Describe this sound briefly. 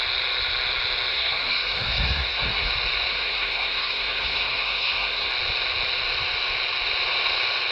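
Shortwave static from a Tecsun portable radio's speaker tuned to 9580 kHz, a steady even hiss with no programme audio, because Radio Australia's transmitter is off the air on that frequency.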